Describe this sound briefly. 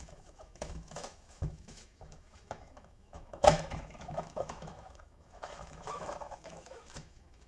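Cardboard blaster box and foil-wrapped trading-card packs being torn open and handled: crinkling wrapper with several sharp snaps of cardboard and foil.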